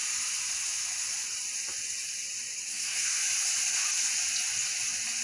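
Seasoned chicken breasts sizzling steadily in hot oil in a frying pan as they are laid in to sear; the sizzle swells about three and a half seconds in as another piece goes into the pan.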